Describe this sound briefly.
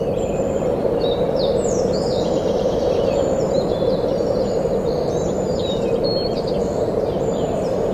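Small songbirds chirping in many short, quick falling calls over a steady background noise: an outdoor nature ambience.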